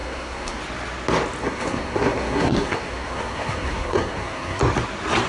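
Handling noise at a tabletop: after a quiet second, about five short knocks and taps with light rustling between, as objects are set down and lifted out of a foam-lined box. The last knock is the loudest.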